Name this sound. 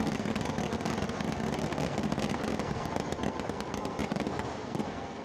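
fireworks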